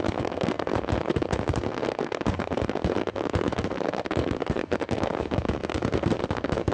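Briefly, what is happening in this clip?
Starmine fireworks barrage.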